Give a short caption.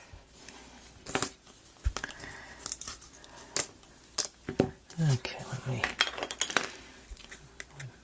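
Irregular light clicks, taps and clatters of small hard parts and tools being handled and set down on a worktable while a wooden model kit is assembled, with a man muttering briefly several times between them.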